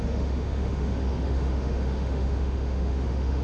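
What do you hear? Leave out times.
Steady drone of a Grumman Tiger's 180 hp four-cylinder Lycoming engine and propeller, heard inside the cabin along with airflow noise, running evenly without change.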